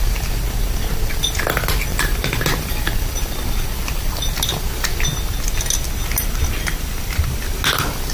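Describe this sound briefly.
A cat eating dry kibble from a plate: faint, irregular crunching and clicking as it chews, with a few louder crunches scattered through.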